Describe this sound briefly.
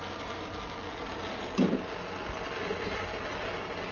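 Handheld propane torch burning steadily, its flame giving a continuous rushing noise as it heats a colander joint for soldering.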